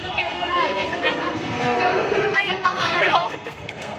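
Several young people's voices chattering at once, overlapping and indistinct.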